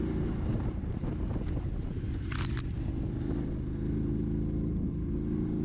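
Motorcycle engine running steadily under way on a dirt track, heard from a camera mounted on the bike, with two brief sharp noises about two and a half seconds in.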